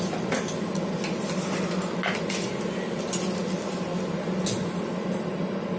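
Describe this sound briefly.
Kitchen background.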